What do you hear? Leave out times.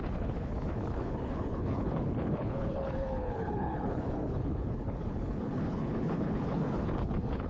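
Wind rushing over the microphone as a B&M inverted roller coaster train runs at speed through its layout, a loud, steady rush.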